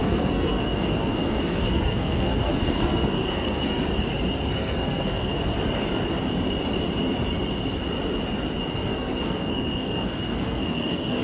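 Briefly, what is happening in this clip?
R160 subway train pulling out of the station into the tunnel: steel wheels rumbling on the rails with a steady high squeal over the top, dying away as the last car leaves.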